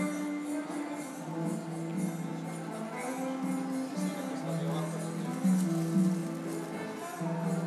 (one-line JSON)
{"title": "Rijeka, Korzo, HareKrisna vs Street Player", "date": "2010-07-03 16:30:00", "latitude": "45.33", "longitude": "14.44", "altitude": "11", "timezone": "localtime"}